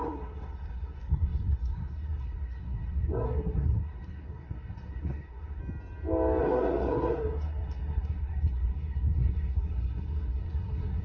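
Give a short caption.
Kansas City Southern diesel freight locomotives approaching and passing, the lead unit's multi-chime air horn blowing a grade-crossing sequence of long blasts broken by two short ones.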